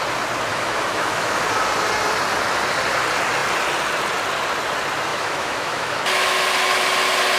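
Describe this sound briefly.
Emergency vehicles' engines idling, a steady din of running motors.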